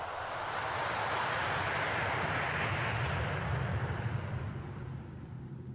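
Airliner engine noise: a loud rush that swells to a peak about halfway and then fades, over a steady low rumble.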